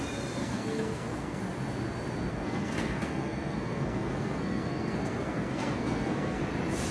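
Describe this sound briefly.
A New York City subway train on the Lexington Avenue line pulling out of the station.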